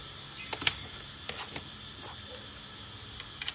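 Light, sharp clicks and ticks of a gold-coloured metal vintage Ray-Ban eyeglass frame being handled, in small clusters about a second in and again near three and a half seconds.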